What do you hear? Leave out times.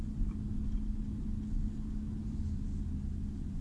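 Car driving slowly, heard from inside the cabin: a steady low rumble of engine and tyres.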